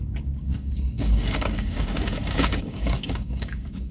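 Crunchy potato chips being eaten, with the foil chip bag crinkling: a run of short, crackly crunches, thickest in the middle.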